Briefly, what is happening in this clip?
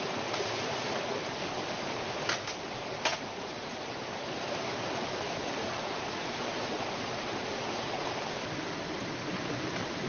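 Mountain stream rushing and splashing over a rocky cascade, a steady, full sound of water.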